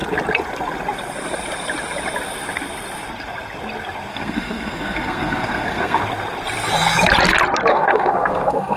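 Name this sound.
scuba bubbles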